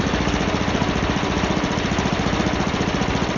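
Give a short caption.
Tractor engine running steadily while it moves a log onto a sawmill bed.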